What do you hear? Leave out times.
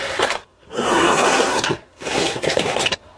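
Clattering and scraping as the engine's plastic top cover is set in place and a steel jack stand is handled under the car.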